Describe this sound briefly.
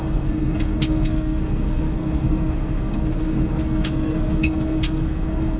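Snowcat's engine and drive running steadily as it travels, heard from inside the cab: a low drone with a steady whine over it, and a few sharp ticks here and there.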